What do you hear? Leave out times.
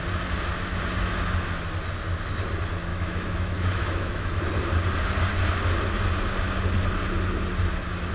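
Snowmobile engine and track running hard with a high whine, heard from on board the sled.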